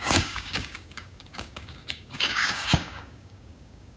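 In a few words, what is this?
paper pages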